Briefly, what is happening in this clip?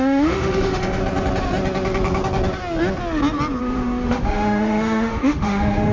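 Yamaha XJ6 motorcycle's inline-four engine, loud, accelerating and shifting through the gears on the move, its pitch climbing and dropping again and again.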